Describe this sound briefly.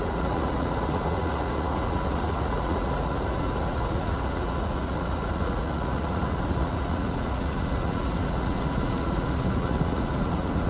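UH-60 Black Hawk helicopter in flight, heard from aboard.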